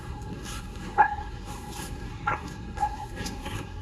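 Young Rottweilers play-fighting, giving a few short yips and whines; the loudest, sharpest yip comes about a second in.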